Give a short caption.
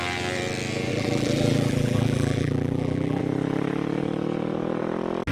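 Motorcycle engines, among them a Suzuki sport bike, accelerating hard out of tight bends one after another, each engine's pitch climbing steadily as it revs.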